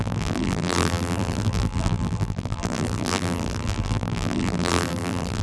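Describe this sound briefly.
2006 Husqvarna TE 610's single-cylinder four-stroke engine running through a LeoVince aftermarket exhaust while warming up.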